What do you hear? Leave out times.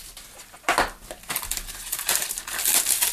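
Plastic shrink-wrap crinkling and tearing as it is pulled off a sealed box of trading cards, in several separate rustles.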